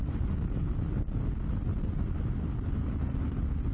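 Honda Africa Twin CRF1000L's parallel-twin engine running at a steady cruising speed, mixed with tyre rumble on a gravel road and wind buffeting the helmet-mounted microphone. One short sharp click sounds about a second in.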